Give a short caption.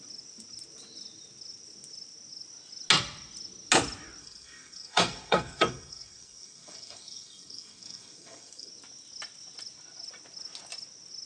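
Hammer driving a nail into a wooden framing board.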